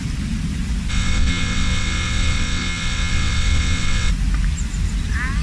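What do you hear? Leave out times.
Wind buffeting the microphone with a steady low rumble and gusts.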